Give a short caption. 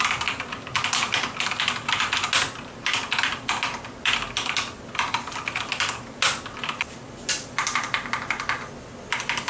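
Typing on a Thinkway CROAD C604 mechanical keyboard with Cherry MX Speed Silver linear switches and PBT keycaps.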